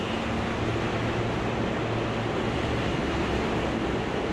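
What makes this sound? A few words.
subway train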